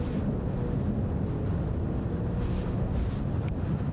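Sea-Doo GTR jet ski running at full throttle, its engine partly buried under heavy wind noise on the microphone.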